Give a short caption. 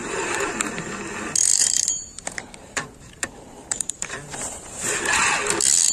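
Carp fishing reel being wound in while playing a hooked carp.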